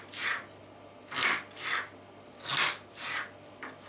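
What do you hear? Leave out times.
Kitchen knife chopping onion on a wooden cutting board.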